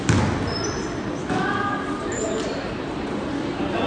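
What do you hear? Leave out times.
A basketball dribbled and bouncing on a hardwood gym floor: irregular sharp bounces that echo in the large gym, over a low murmur of players' and spectators' voices.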